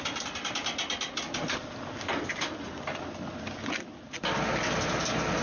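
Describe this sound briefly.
A run of irregular sharp metallic clicks and clanks while the crashed rally car is hauled up the recovery truck's ramp.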